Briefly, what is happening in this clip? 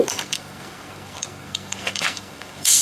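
Milwaukee cordless drill drilling a hole through the aluminium wing skin.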